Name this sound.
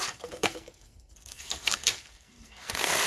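chainsaw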